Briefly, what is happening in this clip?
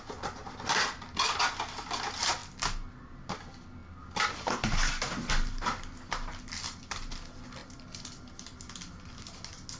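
A hockey card mega box being torn open by hand and its foil pack wrappers ripped and crinkled, in irregular rips and rustles.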